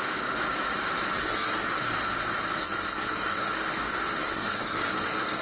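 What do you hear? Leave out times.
Yamaha FZ-09 motorcycle cruising at a steady speed: a steady rush of wind and road noise with the engine running evenly underneath.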